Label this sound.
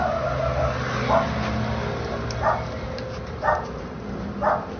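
engine, dog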